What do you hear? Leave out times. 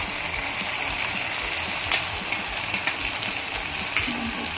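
Chowmein stir-fry sizzling steadily in a pan on high flame while it is stirred.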